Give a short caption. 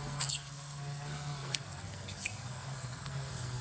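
Young macaque giving a few short, high, falling squeaks.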